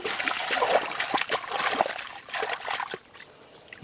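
Splashing and trickling in shallow muddy water, busy and fairly loud for about the first three seconds, then dying down to a few small drips.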